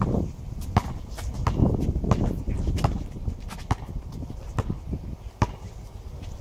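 Basketball being dribbled on an asphalt court: sharp bounces coming a little under a second apart, over a low rumble.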